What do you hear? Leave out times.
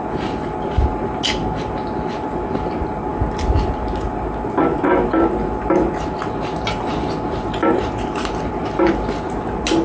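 A person eating banku and okra soup with his fingers: scattered wet smacks, squishes and chewing, some bunched together. Under them is a steady faint hum.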